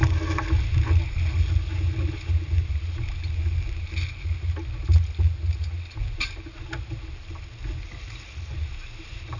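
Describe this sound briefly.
A Smaragd-class keelboat under way, heard from the bow: a low rumble of wind and water that swells and fades, with scattered knocks and clicks from the crew handling gear on the foredeck.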